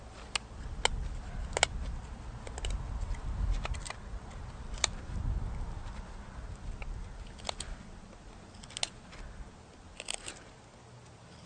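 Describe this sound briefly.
A folding knife's blade whittling wood, slicing off shavings in irregular, short crisp cuts and scrapes.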